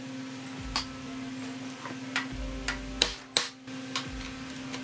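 Scattered sharp metal clicks and knocks as the rusty steering knuckle comes off a Dana 60 axle and is handled, with a steady low hum underneath.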